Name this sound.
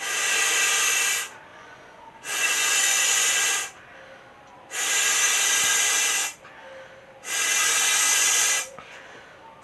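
beach ball inflation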